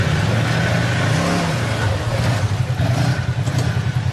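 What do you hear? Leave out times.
Side-by-side UTV engines running hard and revving, the throttle rising and falling as the machines push through mud and water.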